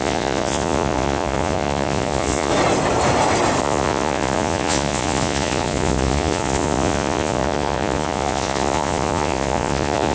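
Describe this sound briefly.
Double-stack container well cars rolling past: a steady, loud rumble and clatter of steel wheels on the rails, with many sharp clicks scattered through it.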